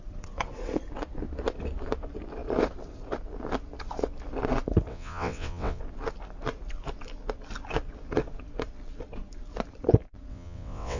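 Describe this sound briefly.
Close-up biting and chewing of foam ice: dense, irregular crunching crackles all the way through.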